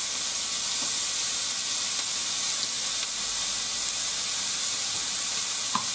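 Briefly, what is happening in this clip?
Pork and onion slices sizzling in a frying pan while being stirred with chopsticks, with a few light clicks of the chopsticks on the pan.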